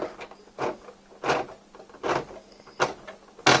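Hand-turned plastic gear train of a clone-brick elevator mechanism clicking and clacking, about one sharp click every three-quarters of a second with fainter ticks between. The nearly 20 meshing gears run stiffly, and the loudest click comes near the end, just as the lift snags.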